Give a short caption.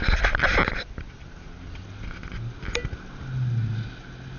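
Ford F-250 pickup engine revving up and down at a distance as it spins donuts on a snow-covered lot, its pitch rising and falling slowly.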